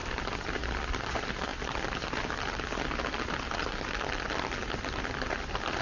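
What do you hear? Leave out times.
Steady rain falling, a continuous hiss dense with the patter of individual drops.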